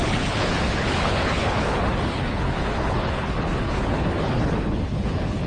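Shore-break waves and foam washing over a camera held low in the shallows: a loud, steady, rumbling rush of water.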